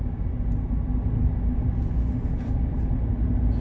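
A car driving, heard from inside the cabin: a steady low rumble of road and engine noise with a faint steady hum.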